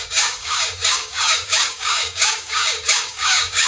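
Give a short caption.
Hand hacksaw cutting a brass strip clamped in a bench vise, in quick, even back-and-forth strokes.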